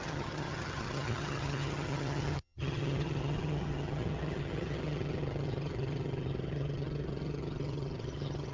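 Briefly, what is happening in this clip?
Street noise with motor vehicles running.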